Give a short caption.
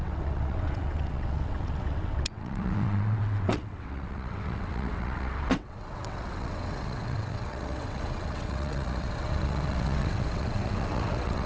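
Steady rumble of road traffic outdoors.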